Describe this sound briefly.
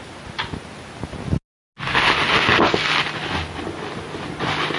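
Bubble wrap rustling and crinkling as an album box is slid out of its bubble-wrap sleeve and handled.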